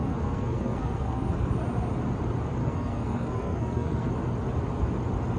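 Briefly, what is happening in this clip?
Steady low hum and rush of a THSR 700T high-speed trainset standing still at the platform with its equipment running.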